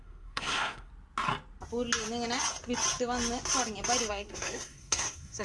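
A flat spatula scraping and stirring thick jackfruit halwa around a metal pan, each stroke a grating, squeaky scrape of the blade on the pan. A few separate strokes at first, then quick strokes, about two or three a second, from about one and a half seconds in.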